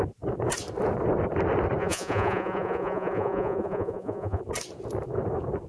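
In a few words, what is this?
rifle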